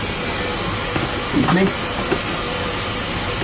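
Steady background hiss with a faint steady hum. One short vocal sound from a person comes about one and a half seconds in.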